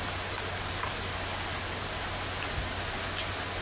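About six faint computer-mouse clicks, spaced irregularly, over a steady low hum.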